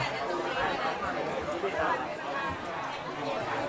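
Crowd chatter: many voices talking at once, steady throughout.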